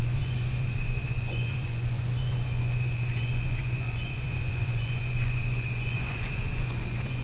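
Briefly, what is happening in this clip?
A steady chorus of insects, several high-pitched trills layered together, one of them pulsing.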